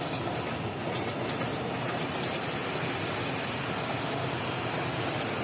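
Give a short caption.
A long freight train of open-top wagons rolling past at steady speed. Its wheels clatter continuously over the rail joints.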